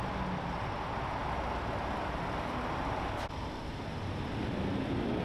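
Police motorcycles and other motorcade vehicles passing, a steady rush of engine and tyre noise, with one engine rising in pitch near the end.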